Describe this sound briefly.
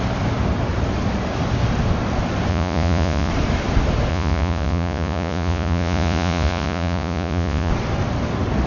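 Steady wind rumbling on the microphone over the wash of choppy sea water.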